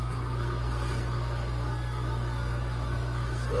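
Steady low hum of a sputter coater's vacuum pump running while the argon plasma sputters gold onto the samples.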